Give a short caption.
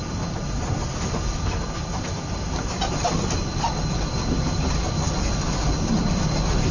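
Moscow monorail car running along its elevated track, heard from inside the carriage.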